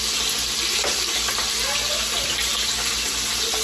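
Metal spoon scooping brown sugar out of a plastic container, a few light clicks, about a second in and again later, over a steady hiss.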